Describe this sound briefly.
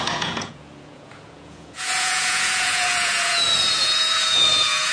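An electric power tool cutting into wood in a long continuous run, its motor whine wavering slightly under load.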